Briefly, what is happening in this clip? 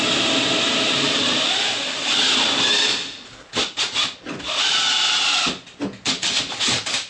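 Cordless drill with a hole saw cutting through the building's steel wall panel.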